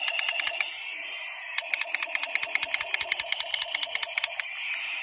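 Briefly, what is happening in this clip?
Blue plastic toy police revolver making its rattling gun sound.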